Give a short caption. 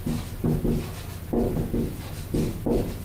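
Marker pen writing on a whiteboard.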